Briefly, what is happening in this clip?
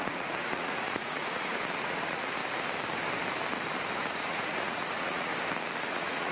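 Steady cockpit noise of a Cessna 152 in cruise, heard through the aircraft's audio feed.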